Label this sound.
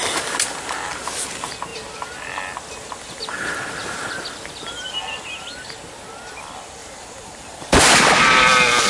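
rifle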